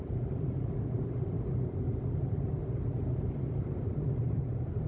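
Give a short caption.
Steady low rumble of road and engine noise inside a car's cabin while driving at highway speed.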